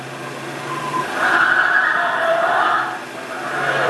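Car engine and tyre noise on a vintage film soundtrack, swelling louder about one and a half seconds in and easing off near the end, with the thin sound of 8mm film-projector playback.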